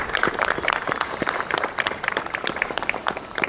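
Light applause from a small group of people clapping by hand: scattered claps, several a second at first, thinning out over the last second or so.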